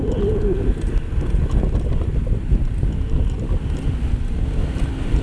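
Wind rumbling on the microphone while riding a bicycle, with light rattles. A brief low wavering tone comes about half a second in and another near the end.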